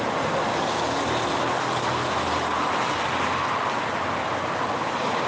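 Steady road-traffic noise, a continuous even rumble and hiss of passing vehicles.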